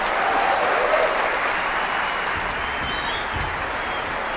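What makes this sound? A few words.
applause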